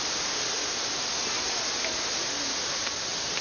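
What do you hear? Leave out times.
A steady, even rushing hiss, like running water, with faint voices now and then.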